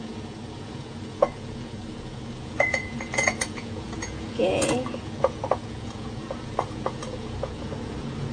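A handheld metal grater clinking and tapping against the rim of a glass jar while a block of cheese is grated, in a string of irregular clinks. The clinks bunch up about two and a half to five and a half seconds in, and one leaves the glass briefly ringing.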